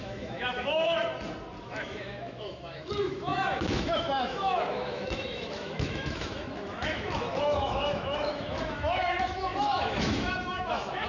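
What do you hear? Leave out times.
8.5-inch rubber dodgeballs thrown, striking and bouncing on a hardwood gym floor, several sharp smacks ringing in a large echoing hall, over players' overlapping shouts and calls.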